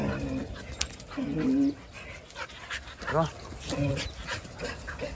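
Jindo dogs giving several short vocal calls with pauses between them, the longest lasting most of a second near the start.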